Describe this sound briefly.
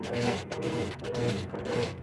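Brastemp BWK12 top-loading washing machine agitating.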